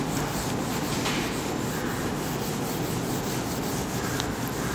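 Whiteboard eraser wiping marker writing off a whiteboard: a steady, continuous scrubbing.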